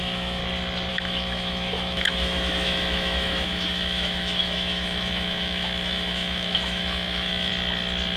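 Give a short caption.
Steady hum and water flow of saltwater aquarium pumps running, with a mains-type hum and a hiss, broken by a few short clicks.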